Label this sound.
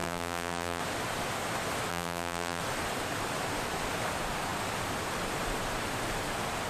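spillway water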